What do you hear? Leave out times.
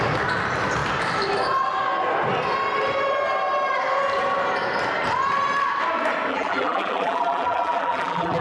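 Basketball game play: a ball being dribbled and bounced on the court floor, with indistinct voices of players and spectators calling out over it.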